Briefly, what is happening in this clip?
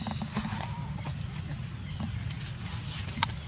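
Outdoor ambience.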